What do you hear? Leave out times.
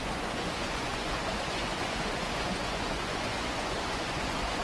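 Creek water running over rocks and a small cascade, a steady, even rush of flowing water.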